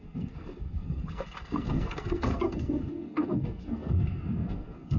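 Wind on the microphone and water against the hull of a small boat, with scattered sharp knocks and clicks of fishing gear as a fish is reeled in and a landing net is brought out.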